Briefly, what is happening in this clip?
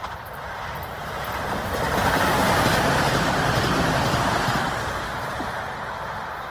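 Stadler FLIRT (EPR) electric multiple unit passing close by at speed.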